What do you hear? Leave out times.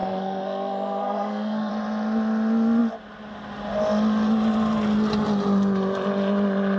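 Rally car engine at high revs as the car approaches and passes.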